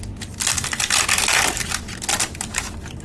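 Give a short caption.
A trading-card pack's wrapper crinkling and tearing as the pack is opened.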